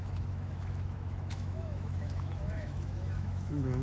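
A steady low rumble runs underneath, with faint distant voices and a few light clicks. A nearby voice starts right at the end.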